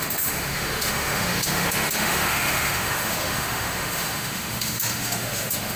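A few sharp metallic clinks as a white tubular metal clothes-rack frame is fitted together, over a steady outdoor hum with a low drone.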